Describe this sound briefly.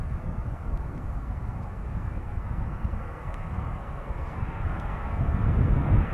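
Embraer E195-E2 airliner's Pratt & Whitney PW1900G geared turbofans at takeoff power during the takeoff roll.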